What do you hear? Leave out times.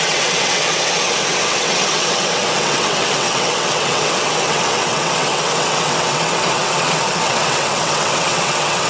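Airbus A320 jet engines running at taxi power: a loud, steady rushing with a thin high whine on top.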